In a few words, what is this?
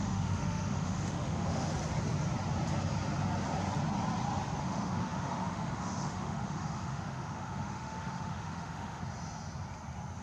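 vehicle engine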